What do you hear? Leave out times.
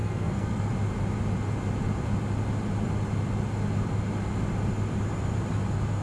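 Cabin sound of a de Havilland Canada Twin Otter DHC-6-300's Pratt & Whitney PT6A turboprop engines and propellers, a steady drone on the approach.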